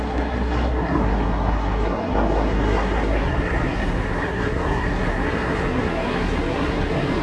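A pack of four-stroke motocross bikes accelerating hard at full throttle off the start, their engines running together in a loud, steady din, with one bike's engine close up.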